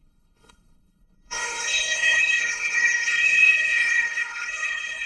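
Recorded siren of a passing emergency vehicle played back through a small loudspeaker. It starts about a second in and steps between tones whose pitch drops as the vehicle goes by: the Doppler shift.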